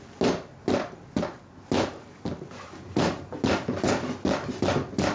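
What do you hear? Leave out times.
Paintbrush striking and dabbing paint onto a canvas.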